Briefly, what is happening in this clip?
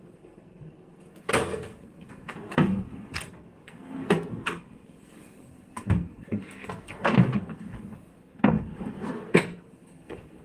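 Wooden wardrobe doors being opened and shut.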